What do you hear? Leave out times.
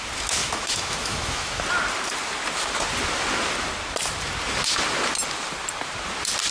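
Dry dead branches snapping as they are broken by hand for firewood.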